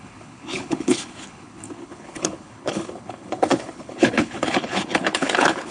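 Cardboard box and clear plastic packaging tray being handled and slid apart while an action figure box is opened: scattered taps, clicks and plastic crinkles, busier in the second half.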